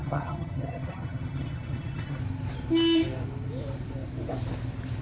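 A vehicle horn gives one short toot about two and a half seconds in, over a steady low hum.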